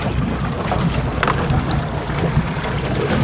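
A boat's engine idling steadily with wind on the microphone, with a short sharp splash or knock about one and a half seconds in; toward the end a small fish splashes at the surface beside the hull as it is reeled in.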